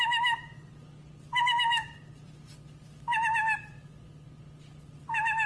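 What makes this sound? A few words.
parrot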